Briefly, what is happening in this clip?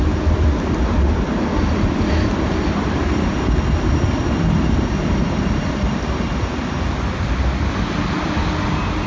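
Class 399 tram-train passing slowly on street track, its wheels and running gear giving a steady low rumble, with a few faint clicks.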